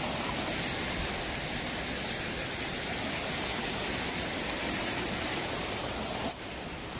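Steady rush of water from a small rocky stream cascade, an even hiss that eases slightly about six seconds in.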